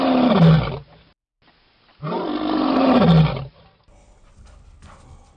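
Large shaggy dog giving two long, deep, rough calls, each about a second and a half and falling in pitch.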